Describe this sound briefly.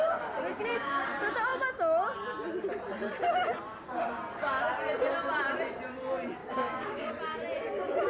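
Chatter of a crowd of students, with many voices talking over one another at once and no single voice standing out.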